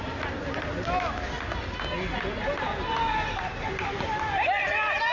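Cricket players calling and shouting to each other on the field, loudest about four and a half seconds in, over scattered sharp clicks and taps.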